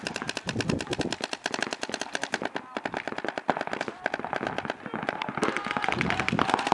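Paintball markers firing in rapid strings, many shots a second with little pause.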